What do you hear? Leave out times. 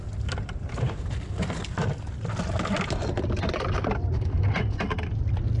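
Handling noise from a body-worn camera: scattered clicks and knocks of fishing gear, a bucket and footsteps on a rocky shore, over a steady low rumble of wind on the microphone.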